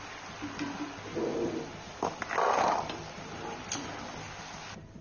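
Hot oil sizzling steadily in an iron kadai as flour-coated chickpeas deep-fry, while a steel perforated skimmer clinks against the pan and plate, with the loudest metal clatter about two and a half seconds in. The sizzle cuts off near the end.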